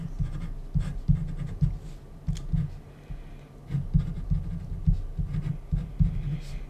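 Pen writing on paper on a desk: a run of short, irregular scratching strokes as letters and symbols are written out.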